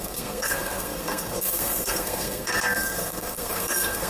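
Chicken wings, onion, garlic and bay leaves sizzling in a little oil in a stainless steel pot while being stirred with a plastic slotted spoon, which knocks against the pot about five times, some knocks ringing briefly.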